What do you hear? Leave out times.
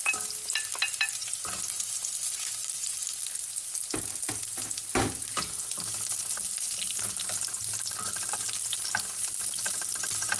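Chopped garlic and red onions sizzling in oil in a stainless steel pot, with a wooden spatula scraping and tapping against the pot as they are stirred.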